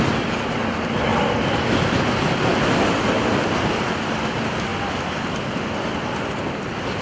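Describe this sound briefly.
Radial engines of two Stearman biplanes running as they pass in formation.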